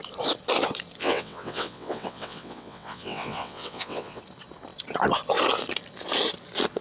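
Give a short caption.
Close-miked chewing and biting of boiled sheep head, with fingers pulling apart its soft skin and meat, in short irregular bursts.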